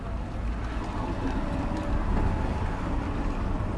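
Steady low rumble of a running vehicle engine, swelling slightly about two seconds in.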